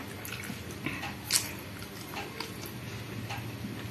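Fingers mashing and picking through fish curry in a small steel bowl: faint wet squishing with scattered small clicks, one sharper click about one and a half seconds in.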